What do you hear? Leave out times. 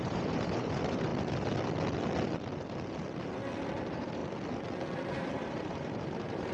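Motorcycle riding at speed: steady wind rush and engine and road noise on the bike-mounted microphone.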